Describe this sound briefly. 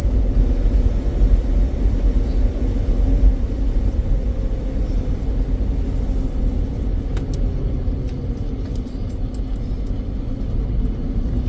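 Car driving at low speed: a steady low rumble of engine and tyre noise.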